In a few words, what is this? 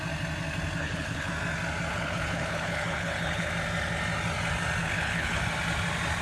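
diesel engine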